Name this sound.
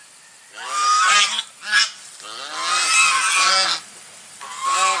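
birds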